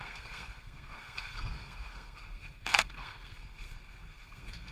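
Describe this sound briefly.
Scuffing, rubbing noise and a low rumble from a helmet-mounted GoPro as a caver scrambles through a rock passage.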